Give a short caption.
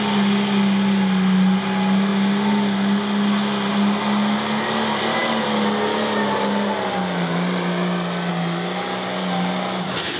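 The 466 cubic-inch diesel engine of a Light Limited Pro Stock pulling tractor runs flat out under load as it drags the weight sled.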